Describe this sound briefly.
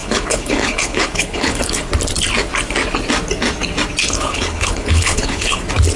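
Close-miked eating by hand: chewing and lip smacking of mouthfuls of rice mixed with cabbage, with wet squishing as fingers mix and gather the rice on the plate.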